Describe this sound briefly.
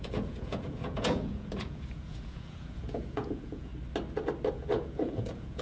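Screwdriver backing screws out of a boiler's plastic housing: scattered small clicks and knocks of the tool against screw and plastic.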